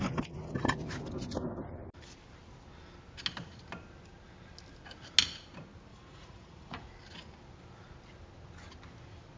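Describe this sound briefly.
Light metallic clinks and taps of hand tools and parts being handled at a car's front brake and wheel hub, scattered and irregular.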